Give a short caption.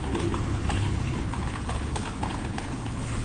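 Typing on a computer keyboard: quick, irregular key clicks over a low steady hum.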